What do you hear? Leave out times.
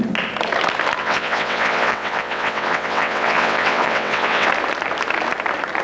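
Audience applauding.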